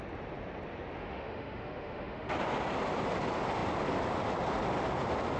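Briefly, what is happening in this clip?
Small surf washing onto a sandy beach, with wind buffeting the microphone.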